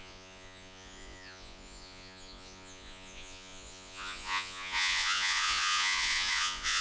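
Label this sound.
chachalaca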